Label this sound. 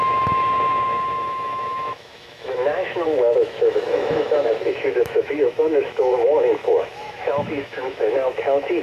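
weather radio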